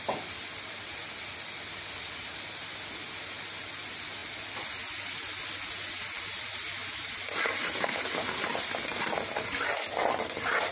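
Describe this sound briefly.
A metal spoon stirring and scraping a thick curry around a metal frying pan over steady sizzling.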